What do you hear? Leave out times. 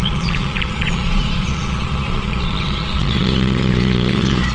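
Honda CBR650F sport bike's inline-four engine running at low revs while ridden slowly along a dirt trail.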